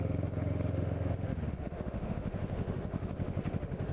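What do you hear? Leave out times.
Kawasaki Ninja 650R parallel-twin engine heard from the rider's seat while riding. It holds a steady note.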